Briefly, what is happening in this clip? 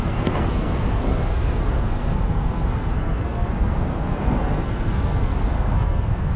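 City street noise from a moving bicycle: a steady low rumble of wind on the microphone and road noise.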